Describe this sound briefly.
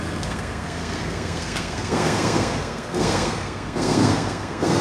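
DAF XF lorry's diesel engine running steadily at low speed as it hauls a fairground ride trailer past.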